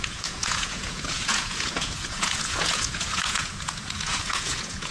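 Footsteps crunching through dry leaf litter and twigs, with irregular sharp crackles as leaves and small sticks break underfoot.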